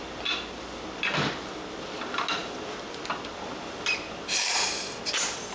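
A few light clicks and knocks from handling a small plastic toy car fitted with a straw, then breath blown hard through the drinking straw to inflate a small balloon: one longer puff about four seconds in and a short one after it.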